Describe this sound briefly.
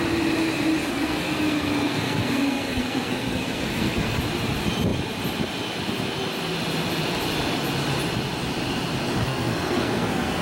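Electric commuter train running close by as it slows.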